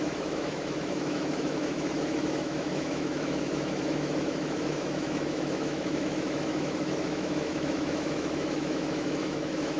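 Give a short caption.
City transit bus engine running with a steady, even drone, heard from inside the passenger cabin.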